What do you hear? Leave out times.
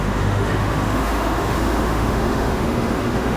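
City street traffic noise.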